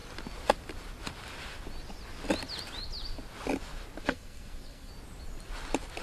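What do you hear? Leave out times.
Knife blade shaving a wooden branch in repeated irregular strokes, each a short scrape or sharp click as the edge bites and slips along the wood. A small bird calls in quick high chirpy phrases several times over it.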